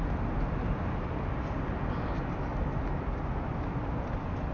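Steady low rumble of distant city traffic, an even hum with no distinct events.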